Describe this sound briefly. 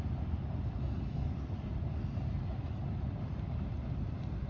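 Freight train rolling across a steel truss railway bridge: a steady, continuous low rumble, mixed with wind on the microphone.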